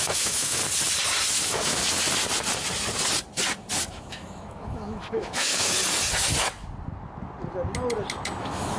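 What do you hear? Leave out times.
Compressed-air blow gun hissing.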